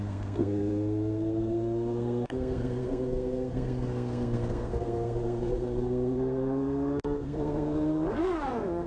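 Kawasaki inline-four motorcycle engine running under way at a steady cruise, its pitch slowly climbing, with one quick rev up and straight back down about eight seconds in. The sound drops out for an instant three times.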